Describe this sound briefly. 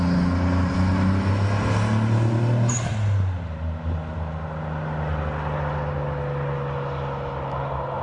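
Nissan 300ZX twin turbo's 3.0 L V6 through an HKS Hi-Power cat-back exhaust, accelerating hard and driving past. Engine pitch rises through the gears and drops at each shift, over several drive-bys cut together.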